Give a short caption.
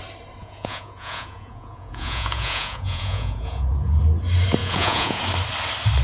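Scratchy rustling and rubbing as a hand strokes a dwarf hamster's fur and brushes the carpet right at the microphone.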